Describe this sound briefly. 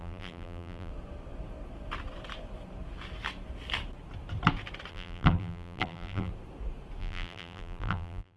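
A knife peeling and cutting a red onion, with scattered clicks and knocks.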